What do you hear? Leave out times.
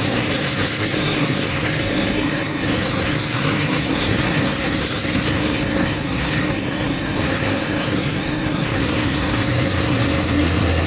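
Steady electrical mains hum from aquarium-room equipment.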